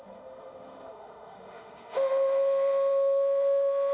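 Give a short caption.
Steam whistle of a small steam locomotive.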